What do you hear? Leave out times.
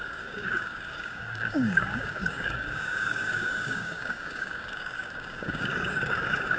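Bottlenose dolphins whistling underwater: short rising whistles come now and then over a steady hum.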